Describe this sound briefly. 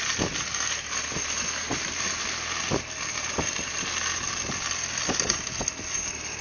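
Kick scooter rolling fast down an asphalt road: a steady rushing rumble of small hard wheels, broken by frequent irregular clacks and knocks as the deck and wheels hit bumps and cracks.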